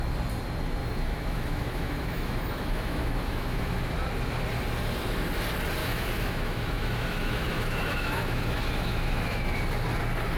Zhongzheng Road, Zhongli City - Intersection
The corner of the road, Traffic Noise, Zoom H4n + Soundman OKM II